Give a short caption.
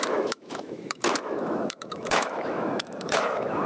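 Beretta A300 Ultima Patrol 12-gauge semi-automatic shotgun.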